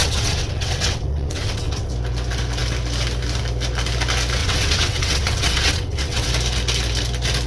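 Clear plastic cake-mix bag crinkling as it is pulled open and turned upside down to shake the dry mix out into a stainless steel bowl. A steady low hum lies underneath.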